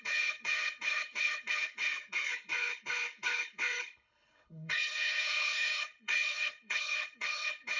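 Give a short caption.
Duck call blown as a hail call (high ball): a long loud opening note.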